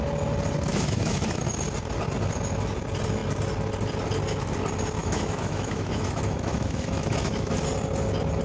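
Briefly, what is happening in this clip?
Interior of an Irisbus Citelis CNG city bus under way.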